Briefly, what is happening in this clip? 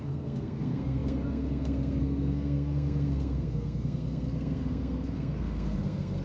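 Bus engine and drivetrain heard from inside the passenger saloon while the bus drives along, the engine note shifting up and down in steps several times.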